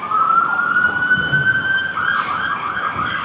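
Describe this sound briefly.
A faint emergency-vehicle siren.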